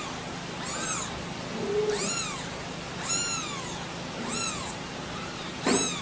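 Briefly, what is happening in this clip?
Kittens mewing.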